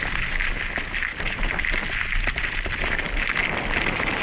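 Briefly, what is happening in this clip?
Mountain bike tyres rolling over a loose gravel single track, a steady crunching with many small irregular crackles and ticks from stones under the tyres and the bike rattling.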